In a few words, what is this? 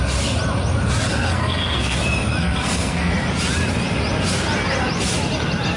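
crow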